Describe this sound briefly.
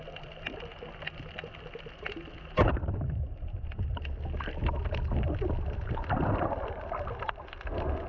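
Underwater sound picked up by a camera while spearfishing: muffled gurgling and rumbling water with many small clicks and crackles.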